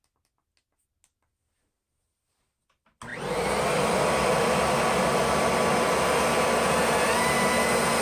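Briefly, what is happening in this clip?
A few faint clicks.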